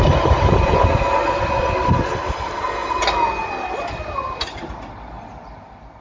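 Electric drive of a railway level-crossing barrier raising its boom. A motor whine rises in pitch as it starts, runs steady for about three seconds, then winds down, with two sharp clicks as the whine ends.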